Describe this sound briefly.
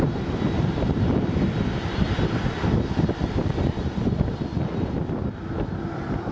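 Airbus A330-200 jet engines running at taxi power: a steady rumble and hiss.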